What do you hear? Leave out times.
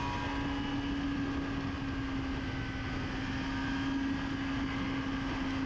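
Yamaha FZ6's inline-four engine running hard at high, steady revs under heavy wind noise, heard from on board at speed.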